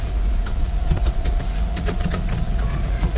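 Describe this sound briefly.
Computer keyboard typing: faint, irregular keystroke clicks.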